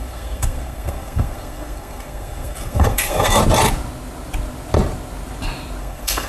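Kitchen knife slicing cherry tomatoes on a wooden cutting board: a few faint, scattered cuts and knocks of the blade on the board, the clearest about halfway through.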